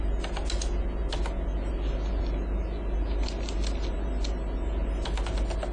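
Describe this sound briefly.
Keys clicking on a computer keyboard in short, irregular runs as a number is typed, over a steady low hum.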